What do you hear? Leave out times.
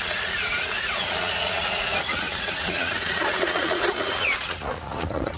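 Cordless drill driving an ice auger, its motor running under load as the bit grinds steadily through lake ice.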